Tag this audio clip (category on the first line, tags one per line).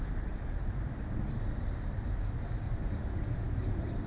Soundscapes > Nature
soundscape
field-recording
nature
weather-data
alice-holt-forest
modified-soundscape
natural-soundscape
phenological-recording
artistic-intervention
Dendrophone
sound-installation
data-to-sound
raspberry-pi